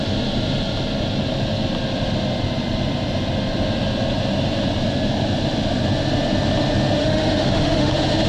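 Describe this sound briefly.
Steady rush of airflow inside the cockpit of an LS-4a glider in flight, with a thin tone that wanders slowly up and down in pitch.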